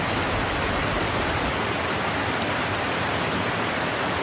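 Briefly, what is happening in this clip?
Creek water rushing steadily: an even, unbroken hiss.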